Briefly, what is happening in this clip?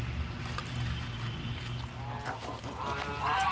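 A steady low hum.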